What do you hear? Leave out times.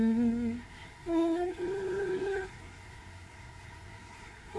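A woman humming a short tune with her mouth closed, in two phrases.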